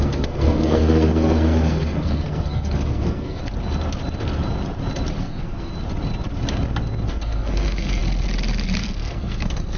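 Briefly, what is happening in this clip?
A car driving along a gravel road, heard from inside the cabin: steady engine and tyre noise, with the engine note rising and falling as it speeds up and slows.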